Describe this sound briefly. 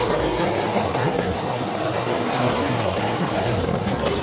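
Small motorboat under way, its engine running steadily at cruising speed, mixed with rushing water and wind on the microphone.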